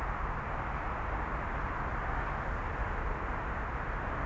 Weetfeld, Hamm, Germany - Zur Gruenen Aue 1
some car and cycle traffic, birds around the wetlands south of Wilhelm Lange Strasse…
vereinzelt Motor- und Fahrradverkehr; Vögel um die Feuchtgebiete südlich der Wilhelm-Lange Strasse…
Before due to meet some representatives of an environmental activist organization in Weetfeld, I’m out exploring the terrain, listening, taking some pictures…
Ein paar Tage vor einem Treffen mit Vertretern der “Bürgergemeinschaft gegen die Zerstörung der Weetfelder Landschaft”, fahre ich raus, erkunde etwas das Terrain, höre zu, mache ein paar Fotos…
“Citisen Association Against the Destruction of the Environment”
(Bürgergemeinschaft gegen die Zerstörung der Weetfelder Landschaft)